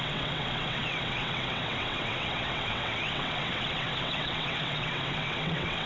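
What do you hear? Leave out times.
Outdoor ambience: a steady hiss and low hum, with scattered short bird chirps.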